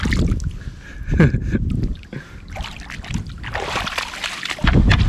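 Shallow seawater splashing and sloshing, with a few sharp splashes. A loud low rumble sets in near the end.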